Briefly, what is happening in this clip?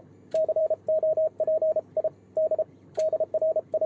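Morse code keyed by hand on a homemade 3D-printed single-lever paddle and heard as the transceiver's CW sidetone: one steady mid-pitched beep switched rapidly on and off in dots and dashes.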